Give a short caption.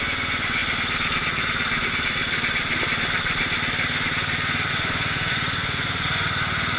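Cub Cadet XT1 lawn tractor engine running steadily while the tractor pushes heavy snow with its front plow blade.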